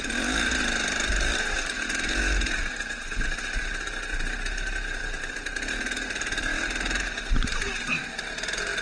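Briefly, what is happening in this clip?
Dirt bike engine running with the throttle rising and falling as it climbs a rocky trail, with several sharp knocks from the bike striking rocks.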